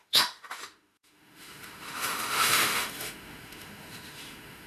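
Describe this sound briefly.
Hands lifting a metal electromechanical assembly out of its chassis: three sharp metallic clicks with a brief ring.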